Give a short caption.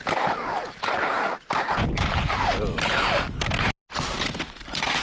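Crunching and scraping of boots and skis in snow, with gear-handling noise close to an action camera's microphone.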